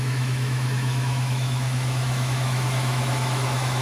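Tormach PCNC 770 CNC mill running a program: a steady low hum with an even hiss over it.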